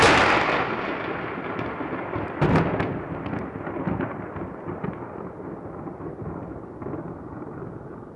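Thunder from a close lightning strike: it opens with a very loud crack, and a second sharp crack comes about two and a half seconds in. A long rumble then fades away steadily.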